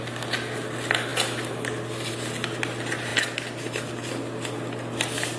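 Folded sheet of paper being unfolded and pressed flat by hand, giving irregular crinkles and crackles, over a steady low hum.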